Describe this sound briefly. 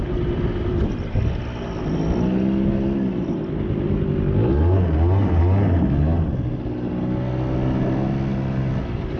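Suzuki LT80 ATV's small two-stroke single-cylinder engine running under a varying throttle, its pitch rising and falling over and over as it revs up and eases off.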